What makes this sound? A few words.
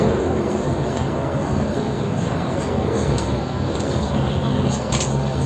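ambience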